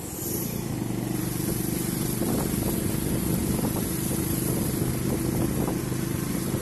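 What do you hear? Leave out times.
Motorcycle engine running steadily under way, with wind and road noise rushing over the microphone.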